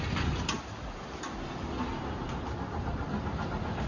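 Steady rumble of city traffic heard from high above the street, a continuous low noise with no single vehicle standing out.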